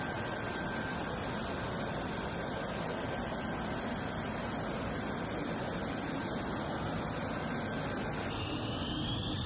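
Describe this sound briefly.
F-35B Lightning II's jet engine running at high power on a flight deck: a loud, steady rush of noise.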